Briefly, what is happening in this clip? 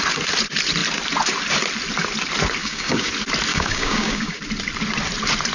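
Rustling and crunching of dry fallen leaves as a person and a dog move about on the leaf-covered ground, an irregular run of small crackles.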